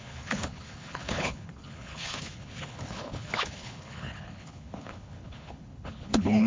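Playing cards being dealt onto a fabric-topped table, a few light slaps and flicks spaced about a second apart. A person's voice cuts in briefly near the end.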